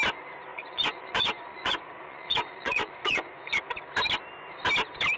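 Peregrine falcon giving short, sharp, high calls over and over, two or three a second, over a faint steady hum.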